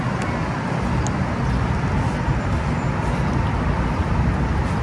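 Inline skate wheels rolling over asphalt: a steady, even rumble.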